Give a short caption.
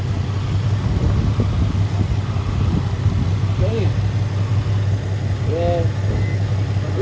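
Nissan 350Z's 3.5-litre V6 idling with the hood open, a steady low hum.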